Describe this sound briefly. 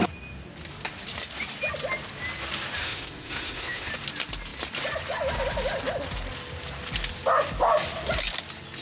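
Corn mill grinding boiled corn into masa.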